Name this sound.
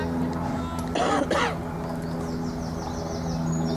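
cough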